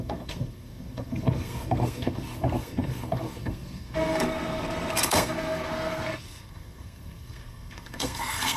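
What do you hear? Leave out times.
Epson P50 inkjet printer's mechanism clicking and whirring as it feeds the printed CD/DVD tray out.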